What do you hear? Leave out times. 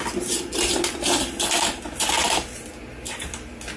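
Scattered small rustles, taps and clicks of planner paper and sticker sheets being handled as stickers are peeled and pressed into place.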